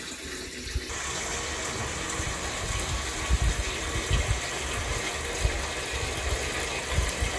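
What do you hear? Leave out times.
Fuel pouring from a plastic gas can through a flexible spout into a tractor's fuel tank.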